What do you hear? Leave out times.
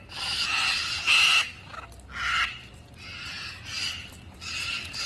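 A flock of chestnut-fronted macaws giving harsh, raucous calls in bursts.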